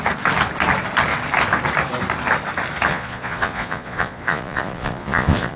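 Audience applauding, a patter of separate hand claps several a second that dies away near the end.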